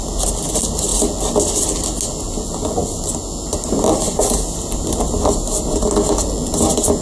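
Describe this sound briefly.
Origami paper being folded by hand: faint, irregular crinkles, taps and scrapes as fingers press and crease the folds and the sheet slides on a wooden tabletop.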